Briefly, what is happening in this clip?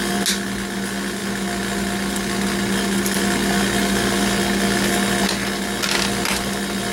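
Side cutters snipping wire and small metal parts clicking on a workbench.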